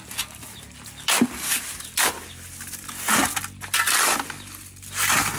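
A steel shovel scraping and scooping through a heap of gravel and cement mix: five or six gritty strokes, roughly a second apart.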